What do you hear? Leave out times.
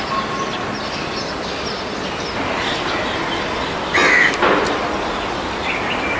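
A crow cawing.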